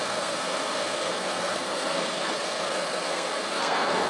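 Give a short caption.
Car elevator running.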